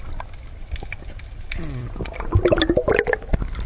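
Underwater sound picked up through a camera housing: scattered clicks and gurgling bubbles, with a short falling gurgle about halfway through and a louder bubbly burst after it, then another burst at the end.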